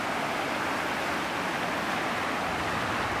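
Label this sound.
floodwater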